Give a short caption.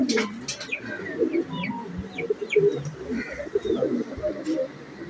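Many domestic pigeons cooing together in a loft, the calls overlapping without a break, with scattered short higher chirps.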